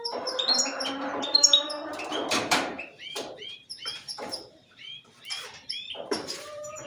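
Caged goldfinches and canaries calling: many short, high chirps that drop in pitch, in quick runs. A couple of sharp clicks come about two and a half seconds in and again near the end.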